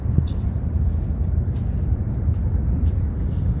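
Steady low outdoor rumble with a few faint clicks.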